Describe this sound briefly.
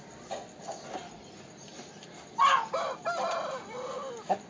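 Aseel roosters crowing.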